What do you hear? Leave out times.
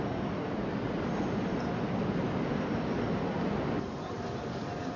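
Steady outdoor city ambience.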